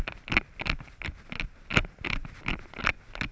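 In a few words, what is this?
footsteps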